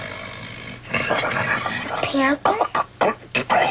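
A man imitating an animal's call with his voice: a run of short, rough vocal bursts that start about a second in.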